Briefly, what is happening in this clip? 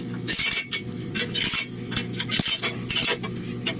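Automatic center punch snapping against a steel plate, a sharp metallic click each time it is pressed down to mark a hole centre through a paper template.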